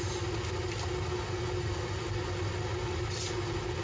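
A steady low mechanical hum with one held tone, like a running fan or motor, with a few faint light clicks early on and a brief high rustle about three and a half seconds in.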